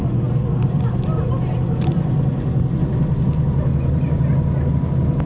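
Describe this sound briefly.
MAN compressed-natural-gas city bus engine heard from inside the bus, running at a steady low drone with a faint steady whine above it.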